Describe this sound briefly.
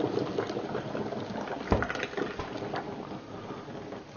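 Fermented wheat-flour mash, thick with sediment, pouring in a continuous stream from a plastic barrel into a cloth brewing bag in a stainless still pot.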